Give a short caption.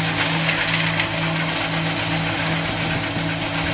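New Holland VL660 grape harvester working a vine row: its engine runs steadily under a regular low throb.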